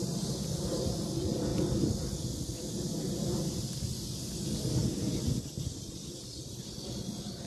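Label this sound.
wind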